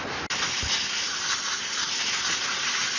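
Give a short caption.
Compressed-air blow gun blasting air over a TV circuit board: a quieter hiss.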